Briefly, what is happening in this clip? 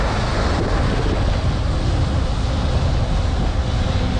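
Steady wind buffeting the microphone of a moving bicycle, over road and traffic noise from wet streets in the rain.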